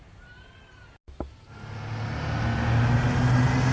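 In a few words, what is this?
motorbike engine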